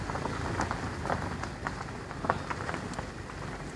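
Vehicle rolling slowly along a bumpy back road: a steady low rumble with scattered light crackles and ticks.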